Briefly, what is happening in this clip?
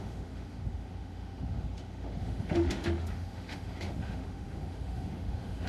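Heavy excavator diesel engines running steadily.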